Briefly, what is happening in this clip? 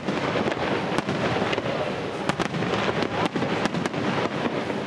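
Professional aerial fireworks display: shells bursting one after another in a dense, unbroken barrage of booms and crackling.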